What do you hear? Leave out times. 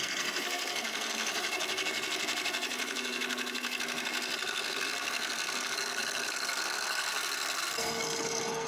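Carbide negative-rake scraper cutting the inside of a spinning epoxy-resin-and-hardwood bowl on a wood lathe, a steady hissing scrape as shavings fly off.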